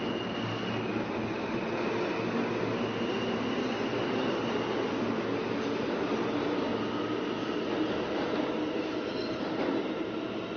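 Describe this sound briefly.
R160B subway train accelerating away from a station platform: its electric traction motors whine in steady tones that step up and down in pitch over the rumble of wheels on the rails.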